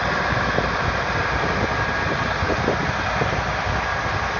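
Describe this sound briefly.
Kenworth T600's Detroit Diesel DDEC engine idling steadily.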